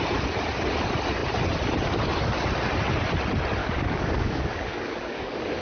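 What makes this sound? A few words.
ocean waves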